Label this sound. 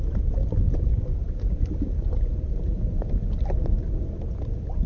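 wind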